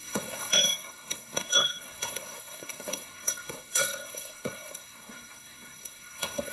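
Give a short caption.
A metal spoon stirring a dipping sauce in a cut-glass bowl, clinking and scraping against the glass.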